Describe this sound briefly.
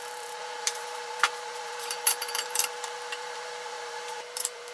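Kitchen work at the stove: scattered clicks and knocks of utensils and containers over a steady low hum.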